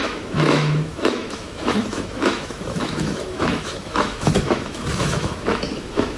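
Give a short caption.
Frost-coated pink ice chunks being bitten and crunched between the teeth: a dense, irregular run of crisp cracks and crunches throughout.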